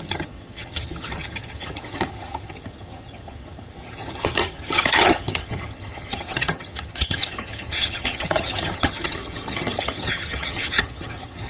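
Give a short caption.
Cardboard packaging being handled with gloved hands: the insert's flaps rustling and scraping as a plastic power adapter and its cable are worked out of their compartment, with irregular sharp scrapes and knocks.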